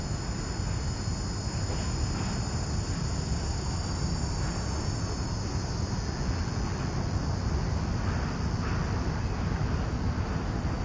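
Steady chorus of insects, a continuous high buzzing, over a low rumble from a freight train rolling away across a steel truss bridge.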